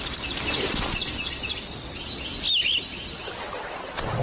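Outdoor nature ambience with small birds chirping: a run of short, high chirps, a sharp click about a second in, and a louder rising-and-falling call a little before three seconds. Near the end a low, steady hum comes in.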